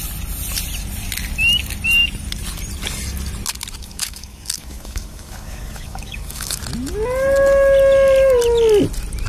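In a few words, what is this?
rooster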